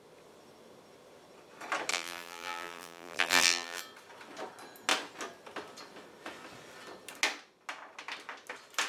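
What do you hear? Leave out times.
Small tools and test leads being rummaged through and handled.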